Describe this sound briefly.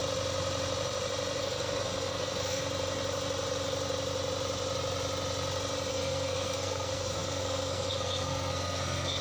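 Diesel engine of a JCB 3DX backhoe loader running steadily while it works.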